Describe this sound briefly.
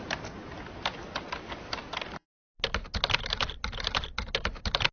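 Typing on a computer keyboard.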